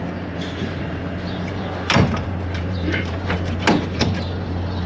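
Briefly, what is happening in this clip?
Scattered metal clicks and clanks from a wrench, sprocket and roller chain being handled on a combine's auger drive, over a steady low hum.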